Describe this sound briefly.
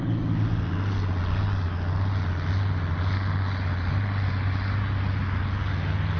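Big farm tractors' diesel engines running hard under heavy load, pulling mouldboard ploughs through stubble at speed.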